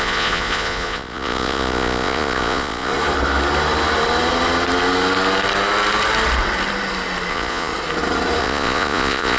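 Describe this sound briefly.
Rotax two-stroke kart engine heard onboard, its revs falling into corners and climbing again down the straights several times.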